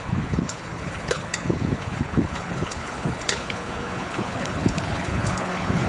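Wind buffeting the microphone of a handheld camera, with scattered knocks and clicks from handling and a faint low hum of street traffic.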